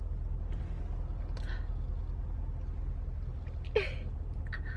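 Steady low hum inside a minivan's cabin, with a few faint mouth and breath sounds from people eating, and one short vocal sound about four seconds in.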